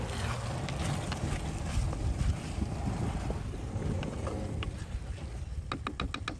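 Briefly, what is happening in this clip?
Chicken pieces frying in masala in a clay pot, with scraping and stirring from a wooden spatula.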